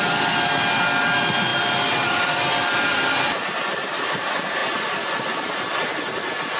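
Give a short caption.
Jet aircraft engines running, heard from inside the aircraft: a steady noise with several high whining tones.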